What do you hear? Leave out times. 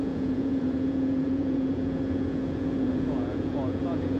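Dennis Dart single-deck bus's diesel engine idling.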